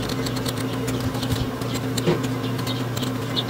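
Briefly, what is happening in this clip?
Scissors cutting through felt.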